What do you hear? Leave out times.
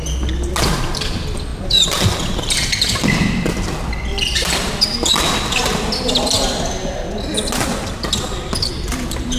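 Badminton rally in a sports hall: rackets striking the shuttlecock in sharp, irregular cracks and players' shoes squeaking on the wooden court floor.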